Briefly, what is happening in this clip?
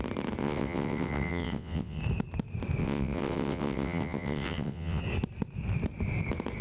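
Mascletà: a dense, continuous barrage of firecrackers going off in rapid, uneven succession.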